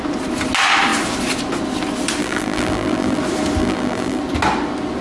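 A laptop knocking against a hard tabletop as it is handled and turned over: a sharp knock about a second in, a lighter one, and another sharp knock near the end.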